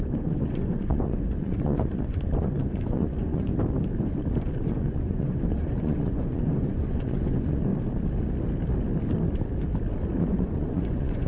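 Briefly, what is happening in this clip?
Wind buffeting the microphone while a suspension-fork mountain bike rides fast over grass, with tyre rumble and rattling over bumps.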